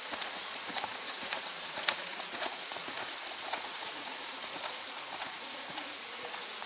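Hoofbeats of a two-year-old reining horse being ridden over arena sand: a run of irregular short clicks and thuds over a steady hiss.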